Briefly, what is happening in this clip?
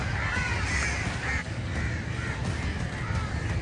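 Crows cawing several times over a steady low background rumble.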